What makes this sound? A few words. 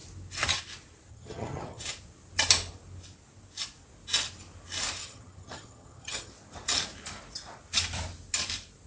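garden tool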